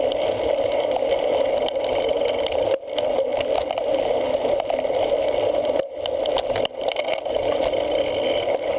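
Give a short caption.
Wind and riding noise on a racing cyclocross bike's onboard camera: a steady rushing rumble from the bike rolling fast over grass and dirt, broken by a few brief dropouts as it jolts over the ground.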